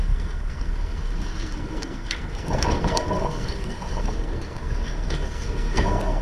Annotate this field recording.
Recorded with contact microphones placed on the tin-plate road sign. In some way it works like a membrane "catching" not only snowflakes hitting the tin, but also the sound of cars passing by...